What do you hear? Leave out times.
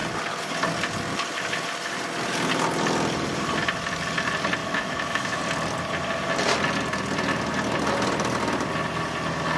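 Frontier WC1105 PTO wood chipper, driven by a John Deere 2038R compact tractor, running and chewing up hand-fed branches.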